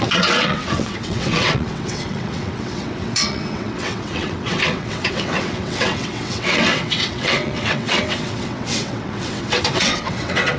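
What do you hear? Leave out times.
Scattered metal clinks, taps and knocks from fitting stainless exhaust pipe sections and tightening their clamps with hand tools.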